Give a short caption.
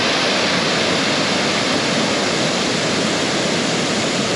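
Steady rushing of a large waterfall, water pouring over a broad rock ledge.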